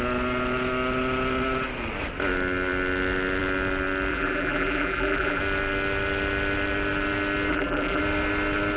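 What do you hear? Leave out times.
Vespa Sprint two-stroke single-cylinder engine with an IDP cylinder block, at full throttle on a top-speed run.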